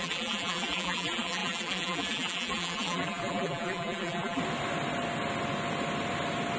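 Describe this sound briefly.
Loud, steady hum of corn wet-milling plant machinery: motors and pumps running with a few steady tones over a constant rush of noise.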